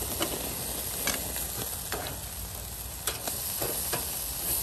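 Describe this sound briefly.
Marinated ribs sizzling on a charcoal grill, with fat dripping onto the hot coals and burning.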